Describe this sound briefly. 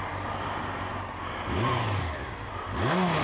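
Motorcycle engine revving up through the gears as the bike pulls away.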